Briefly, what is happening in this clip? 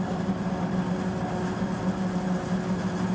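Heavy diesel engines of a maize forage harvester and its tractors running steadily, a loud low hum with overtones.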